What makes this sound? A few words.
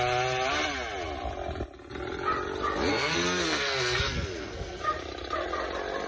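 chainsaw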